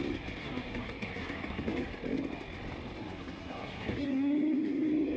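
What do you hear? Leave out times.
Dirt bike engine under way, the throttle opened and closed again and again so the revs keep climbing and dropping.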